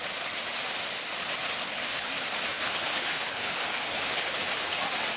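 Waterfall: water pouring down onto rocks and into a pool, a steady, loud rush of falling and splashing water.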